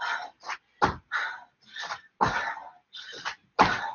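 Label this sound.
exercise breathing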